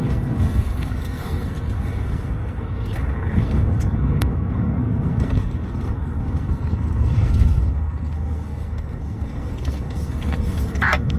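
Steady low engine rumble of a heavy vehicle, with a few brief higher-pitched sounds near the end.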